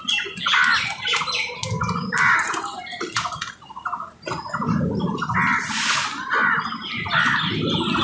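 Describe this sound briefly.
House crows calling.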